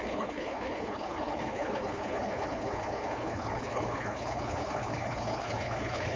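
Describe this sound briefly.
V8 exhaust of classic muscle cars rumbling steadily as they cruise slowly past at low revs, the closest a 1966 Pontiac GTO with its 389 V8.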